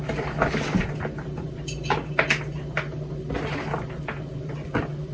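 Sliced vegetables being handled and packed into a glass jar by hand: soft, irregular rustles and light clicks, over a low steady hum.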